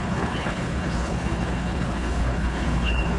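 Steady low hum of shop ambience with faint voices in the background, and a short high beep about three seconds in.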